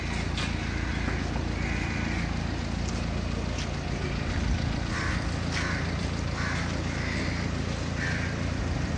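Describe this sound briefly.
Street traffic noise: a steady low rumble of vehicle engines.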